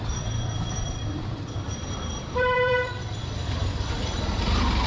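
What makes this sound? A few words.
vehicle horn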